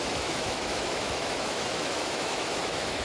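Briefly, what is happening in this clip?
Fast, shallow mountain river rushing over stones and gravel.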